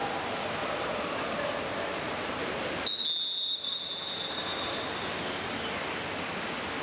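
Steady roar of pool-hall noise from water and crowd during a water polo match. About two and a half seconds in, a shrill high whistle sounds, sharp at first and then held fainter for a couple of seconds.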